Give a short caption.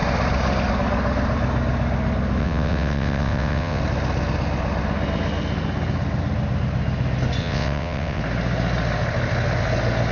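Scania 460 tractor unit's V8 diesel with a loud exhaust pipe, running at a low idle as the truck moves slowly.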